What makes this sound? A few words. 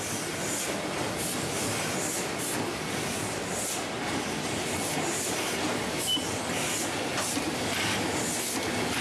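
printing press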